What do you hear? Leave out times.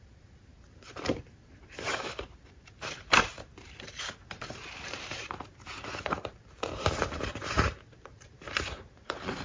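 Soft paper rustling as the pages of a paperback manga volume are leafed through and handled, in short irregular bursts with a few sharper page snaps.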